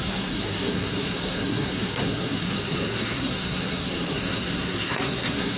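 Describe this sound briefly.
A few light clicks and knocks of a wooden handle block meeting the steel guard, pommel and bench as it is dry-fitted onto a knife's tang.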